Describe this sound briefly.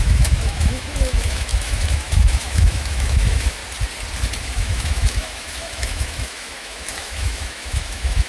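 Dry fallen leaves rustling and crackling in a late-autumn forest, a light pattering like rain.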